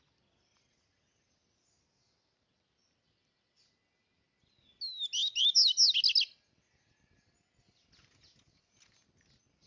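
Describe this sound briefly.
Caged songbird singing.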